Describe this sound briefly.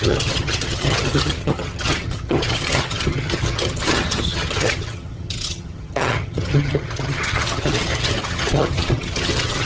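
Plastic courier mailer crinkling and tearing as it is slit with a box cutter and pulled off a cardboard box: a dense run of irregular rustles and crackles.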